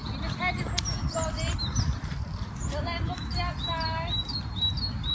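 Birds chirping and singing in short repeated notes, with a run of high chirps in the second half, over a steady low background rumble.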